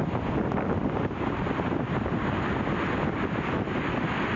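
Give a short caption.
Heavy hurricane-driven surf breaking and washing up over a cobble beach, a loud, steady roar of water, with wind buffeting the microphone.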